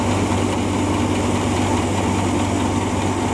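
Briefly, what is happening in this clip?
Tractor-driven wheat thresher running steadily as wheat sheaves are fed into it, a constant mechanical drone of the threshing drum and the tractor engine that drives it.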